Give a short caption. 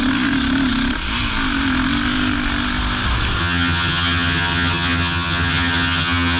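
Rally motorcycle's engine heard from on board, revving up and easing off as the rider accelerates and shifts gear along a dirt track.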